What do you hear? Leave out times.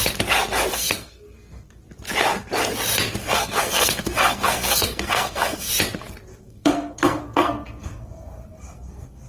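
Bicycle pump inflating a tubeless mountain-bike tyre through its valve: a quick run of rasping pump strokes.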